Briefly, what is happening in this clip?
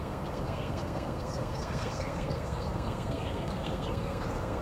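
Steady wind noise on the microphone under a storm, with birds chirping and calling throughout.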